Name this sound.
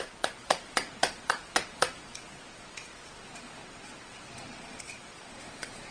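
plastic housing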